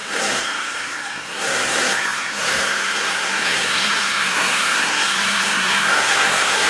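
Motor of a ride-on motorized cooler scooter running steadily, growing gradually louder.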